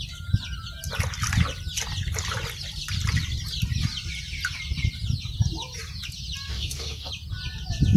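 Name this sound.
water splashing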